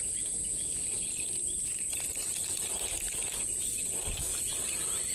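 Insects droning steadily at a high pitch over faint outdoor noise, with one dull low thump a little over four seconds in.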